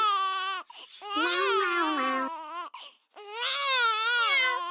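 A voice crying in long, wavering wails, three cries with short breaks between them.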